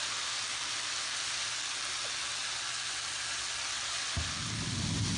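Sliced mushrooms, peppers and onions sizzling in a hot frying pan as they are sautéed with a spatula. About four seconds in, a sharp knock, and a low rumble joins the steady sizzle.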